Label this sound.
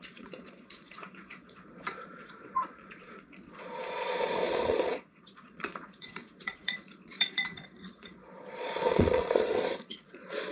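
slurping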